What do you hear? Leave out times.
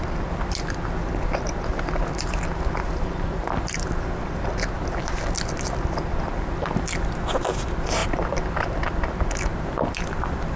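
Close-miked eating sounds: soft wet mouth sounds and smacks as a cream dessert is eaten from a spoon, with light clicks of a metal spoon in a plastic dessert cup, irregular and scattered throughout.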